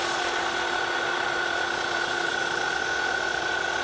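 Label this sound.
table saw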